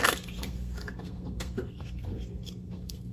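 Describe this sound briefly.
Plastic blister packaging of a Hot Wheels die-cast car crinkling and crackling as it is pulled open, with scattered irregular clicks.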